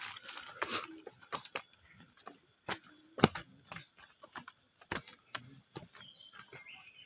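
Footsteps of a group walking down a dirt and stone forest path: irregular crunches and rustles with sharp clicks, the sharpest about three and a half seconds in.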